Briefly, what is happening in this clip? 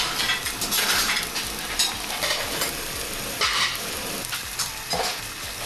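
Clay tagines of rabbit stew sizzling and bubbling over gas burners, with several clinks and scrapes as the pottery lids are lifted off. The tagines are done after about an hour of slow cooking.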